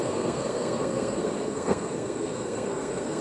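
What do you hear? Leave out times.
Handheld butane torch running steadily, its flame singeing the fur off squirrel carcasses.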